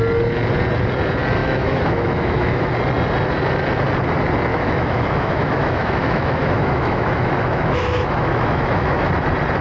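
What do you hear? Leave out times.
Racing sidecar outfit's engine running hard at speed over a steady rush of noise, its pitch drifting slightly up and down.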